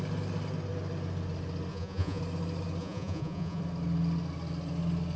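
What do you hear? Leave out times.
M5A1 half-track's International Harvester six-cylinder petrol engine running as the vehicle drives.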